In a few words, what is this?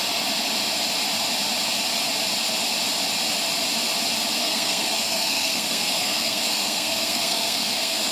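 shop vacuum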